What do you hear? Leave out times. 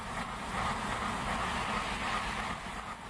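Shinkansen bullet trains running through the station.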